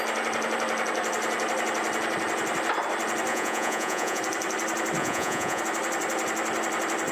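Milling machine running an end mill through a keyway cut in a small-engine steel crankshaft under power table feed. The motor hums steadily while the cutter gives a fast, even rattle.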